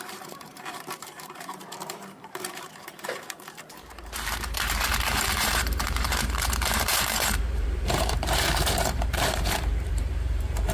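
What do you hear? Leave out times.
Irregular light clicking and clatter of small objects being handled.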